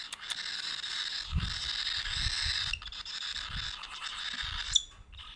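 Young hand-fed cockatiel giving its raspy, hissing begging call without a break while it takes food from a syringe, stopping about four and a half seconds in. Soft low thumps sound underneath.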